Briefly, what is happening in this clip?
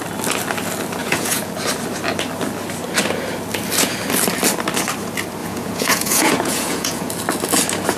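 A toy-car blister pack being torn open by hand: the cardboard backing card tearing and the clear plastic bubble crinkling and crackling in irregular sharp snaps.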